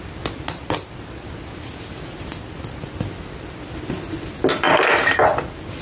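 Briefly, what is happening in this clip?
Small hard-plastic toy figurines and toy food pieces clicking and tapping against each other as they are handled.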